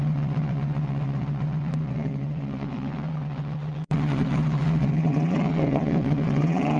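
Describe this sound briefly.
1995 Chevrolet Caprice Police Interceptor V8 running at idle through its exhaust.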